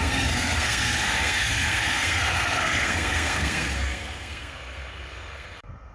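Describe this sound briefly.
Red double-deck passenger train passing close by.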